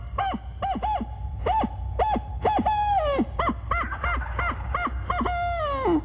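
A hand-held owl locator call blown by a turkey hunter: a rapid string of squalling hoots broken by drawn-out notes that slide downward, the last one falling away about six seconds in. It is an owl hoot blown loud to make a distant gobbler answer and give away where he is.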